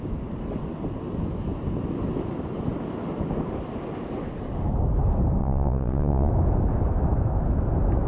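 Wind buffeting the microphone: a steady rushing, rumbling noise that grows louder about halfway through as a stronger gust hits.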